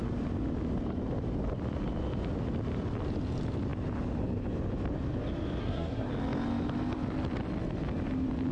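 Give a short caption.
Motorcycle engines running, their pitch stepping up and down repeatedly with throttle and gear changes, under a steady rush of wind noise on the microphone.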